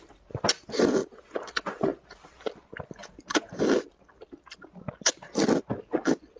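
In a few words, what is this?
noodle slurping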